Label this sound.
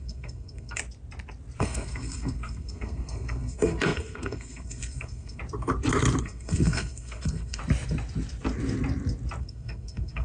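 watch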